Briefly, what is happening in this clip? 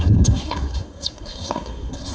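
A tennis rally on a hard court.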